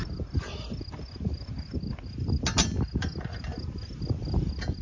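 Metal clicks and rattles from an Alaskan chainsaw mill's frame being adjusted by hand and with a wrench to set the cut depth, with a few sharper clicks around the middle and near the end. A faint high chirping repeats steadily several times a second behind it.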